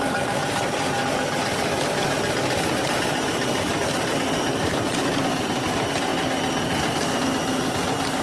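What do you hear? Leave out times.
Brehmer 381/4 book thread-sewing machine with its feeder running, a steady mechanical clatter of many fast clicks from its sewing and feeding mechanism.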